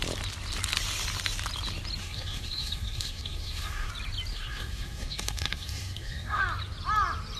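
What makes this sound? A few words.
crow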